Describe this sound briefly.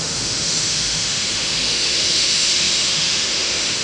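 Steam hissing steadily from the LSWR B4 dock tank locomotive Normandy.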